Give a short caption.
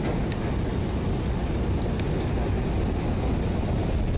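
Chicago 'L' train rolling loudly into a station platform, building in loudness.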